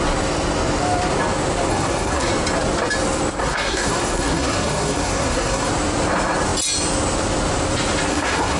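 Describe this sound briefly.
Heavy iron bars clanking against each other a few times as they are handled and stacked, some strikes ringing briefly, over a steady workshop machine hum.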